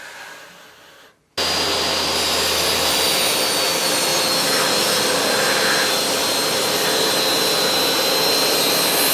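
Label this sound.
table saw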